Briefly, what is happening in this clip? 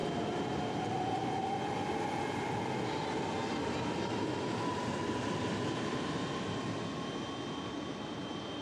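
Electric multiple unit pulling out along the platform: its traction motors whine, several tones rising slowly and steadily in pitch as it gathers speed, over the rumble of the wheels on the rails.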